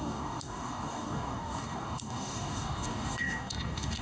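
Glass beer bottles clinking as they are handled, with two sharp chinks about half a second and two seconds in. Near the end comes a sharper click at a bottle's cap, followed by a short ringing tone. A steady low traffic rumble runs underneath.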